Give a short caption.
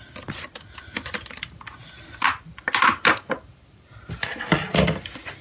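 Toy packaging being opened by hand: irregular clicking, tapping and crinkling of stiff clear plastic and tearing of the cardboard insert, in clusters with short pauses between.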